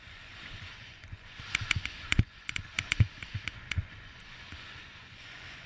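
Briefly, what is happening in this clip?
Snowboard sliding through powder snow.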